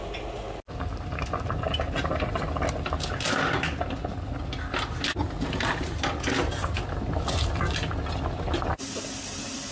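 Soup simmering in a stainless steel pot while a slotted spatula stirs it, knocking against the pot several times, loudest once about a third of the way in. Near the end the clatter stops and only a steady faint hiss remains.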